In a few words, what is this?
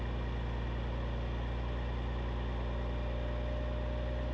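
truck engine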